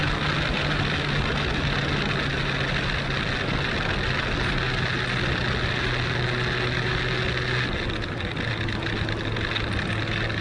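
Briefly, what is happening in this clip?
Benelli Huanglong 600's inline-four engine running under way, with wind and road noise.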